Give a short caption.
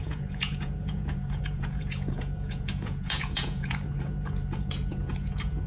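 Close-up chewing and smacking of bulalo beef and rice, with many small mouth clicks. A metal fork and spoon clink now and then on a ceramic plate.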